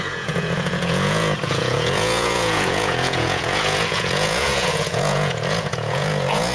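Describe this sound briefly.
Trials motorcycle engine revving in repeated short blips, the pitch swooping up and down as the bike is ridden up a rocky section.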